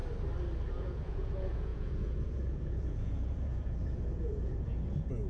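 A loud, steady low rumble with faint voices of people talking over it.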